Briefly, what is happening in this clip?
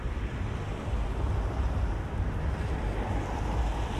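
Rainy city street ambience with a low traffic rumble.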